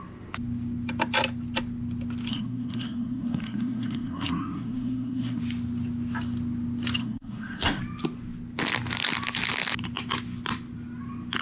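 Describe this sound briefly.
Plastic LEGO bricks clicking and snapping together as pieces are handled and sorted.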